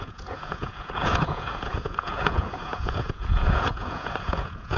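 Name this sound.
wind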